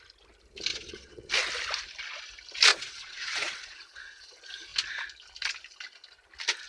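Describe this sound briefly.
Wet nylon gill net and a live mackerel being handled in the bottom of a small boat: irregular rustles, drips and small splashes of water.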